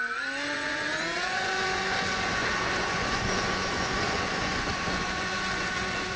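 An FPV model aircraft's motor and propeller, heard from on board: the pitch rises quickly as the throttle opens, levels off about a second in, and then holds a steady drone.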